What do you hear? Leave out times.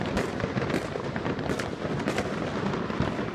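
Many fireworks going off at once: a dense, unbroken crackle of bangs.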